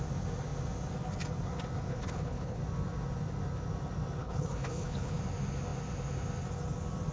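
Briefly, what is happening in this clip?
Steady low hum of running bench equipment, with a few faint ticks.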